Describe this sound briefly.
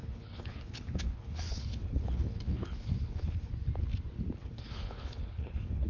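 Footsteps on a paved path, irregular short knocks, over a steady low rumble.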